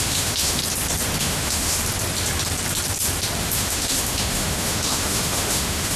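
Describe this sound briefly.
Steady rain falling on wet pavement, an even hiss with frequent sharp individual drop hits close by.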